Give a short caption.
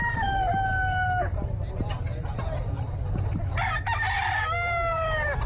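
Several caged gamecock roosters crowing again and again.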